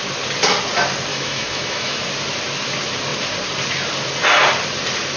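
Food sizzling steadily in a frying pan, with two brief louder noises from stirring, a small one about half a second in and a stronger one near the end.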